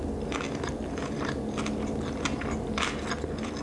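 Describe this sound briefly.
Close-miked chewing of a mouthful of sushi roll: a run of small, irregular mouth clicks over a steady low hum.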